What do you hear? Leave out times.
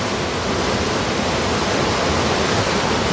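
Steady rush of falling water from a waterfall cascading down a rock face.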